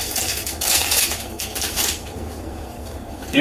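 Foil wrapper of a Bowman baseball card pack crinkling and tearing as gloved hands peel it open. It comes as crisp rustles for about two seconds, then fades to faint handling of the cards.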